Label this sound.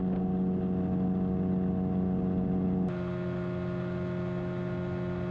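boat motor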